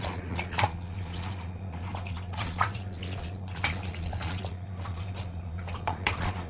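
A gloved hand mixing ginger-garlic paste into marinated beef pieces in a plastic bowl: soft, wet squelches and light clicks at irregular intervals over a steady low hum.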